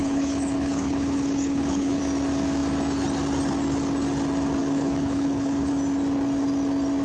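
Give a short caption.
Heavy road-paving machinery running steadily close by, its engine noise dominated by one strong steady hum.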